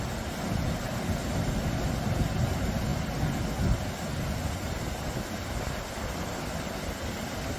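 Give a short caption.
Small, low waterfall: water spilling over rocks into a shallow stream, a steady rushing splash with an uneven low rumble underneath.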